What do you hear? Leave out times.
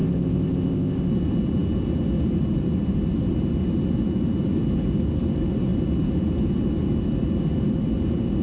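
Steady low drone inside an airliner cabin as it climbs: jet engines and rushing air, with no change in level.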